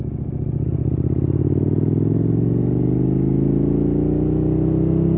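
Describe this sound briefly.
KTM 1290 Super Adventure S V-twin engine with a Wings aftermarket exhaust, on and off the throttle. Its pitch climbs, sags.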